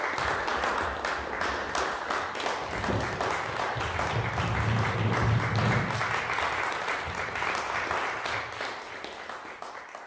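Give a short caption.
A roomful of people applauding.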